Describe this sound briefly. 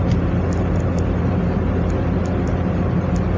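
Steady running noise of a car driving along a road, heard from inside the cabin.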